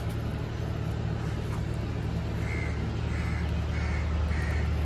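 A bird gives a run of five short calls, evenly spaced about two thirds of a second apart, starting about halfway through, over a steady low hum.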